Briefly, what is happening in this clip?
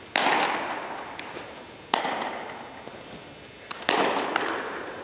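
Baseballs popping into catchers' mitts.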